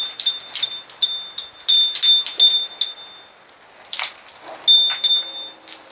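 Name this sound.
hose spray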